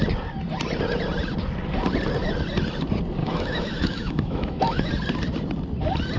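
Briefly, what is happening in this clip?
Water lapping and splashing around a kayak's hull.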